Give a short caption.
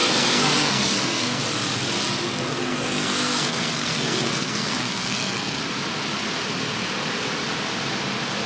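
A pack of short-track stock cars racing around an asphalt oval, their engines running hard together.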